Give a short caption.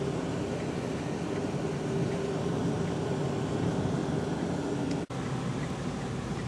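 Steady engine and road noise heard inside a moving car.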